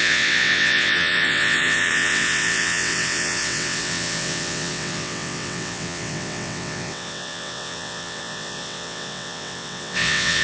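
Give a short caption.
F-16 Fighting Falcon's jet engine running at taxi power: a steady high whine over a rushing hiss.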